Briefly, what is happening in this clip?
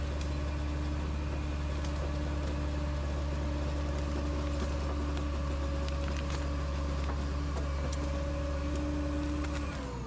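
LKT 81 Turbo skidder's diesel engine idling.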